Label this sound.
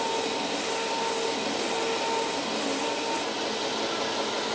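power tool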